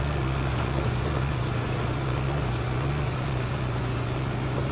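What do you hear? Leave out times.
An off-road vehicle's engine running steadily at low, even revs while heading downhill, a constant low drone with almost no change in pitch.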